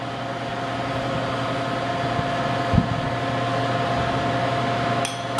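A steady mechanical hum holding several fixed tones, growing slightly louder, with a dull thump about halfway through and two sharp clicks near the end.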